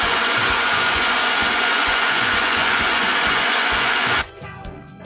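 Electric meat grinder running steadily with a motor whine while grinding fat; it cuts off about four and a half seconds in.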